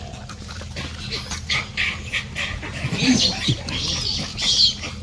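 Gray langurs squabbling over food, giving several short, high-pitched squeals, with a brief lower call about three seconds in.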